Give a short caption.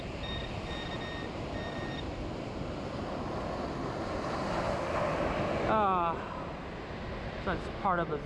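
Handheld metal-detecting pinpointer beeping on and off in short high-pitched pulses as it is pushed through a pile of dug beach sand to close in on a target, over a steady rushing noise.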